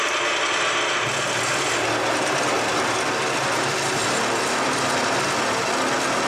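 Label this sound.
milling machine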